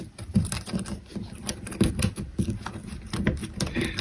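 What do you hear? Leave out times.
Hands working at a door's metal pull handle and lock, heard close up.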